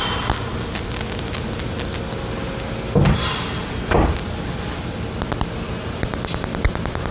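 Flour tortilla frying in a little olive oil on a hot griddle pan: a faint steady sizzle, with two short utensil knocks about two and a half and three and a half seconds in and a quick run of light clicks near the end.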